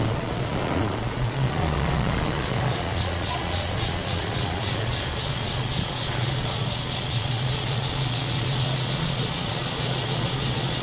大仁街, Tamsui District - Cicadas and traffic sound
Cicadas sound and traffic sound
Zoom H2n MS+XY